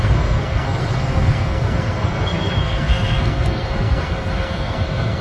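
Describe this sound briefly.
Nilgiri Railway steam locomotive and its train moving off: a steady low rumble with no clear beat.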